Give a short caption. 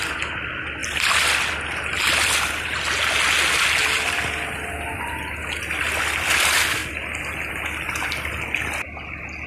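Small waves lapping and splashing irregularly against a concrete quay and stony shore, in uneven swells with no steady rhythm.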